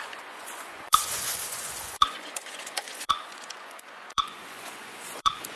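Six sharp knocks, evenly spaced about a second apart, each right after a brief dropout of the sound, with a steady outdoor hiss between them.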